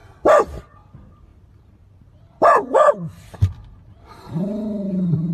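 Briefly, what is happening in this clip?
Cock pheasant calling.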